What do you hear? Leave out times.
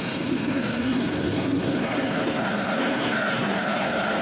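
Cub Cadet riding lawn tractor running under load with its mower deck cutting grass.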